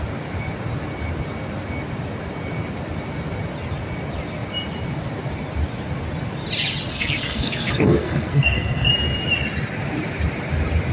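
Steady low hum of city street traffic, with a few high chirps a little before the middle and one sharp click about eight seconds in, the loudest sound, followed by a brief high whistle-like tone.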